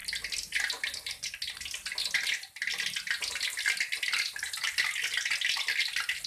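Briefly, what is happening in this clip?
Hot cooking oil in a wok sizzling and crackling steadily around a shrimp-and-vegetable fritter being deep-fried in a ladle.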